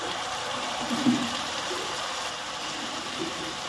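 Mustard-and-poppy-seed paste sizzling steadily in hot oil in a wok, just after being poured in, with a brief soft bump about a second in.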